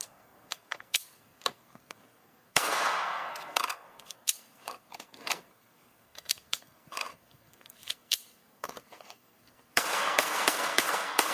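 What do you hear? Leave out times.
AR-15-style semi-automatic rifle firing fast strings of shots. Between the strings come stretches of slower single shots.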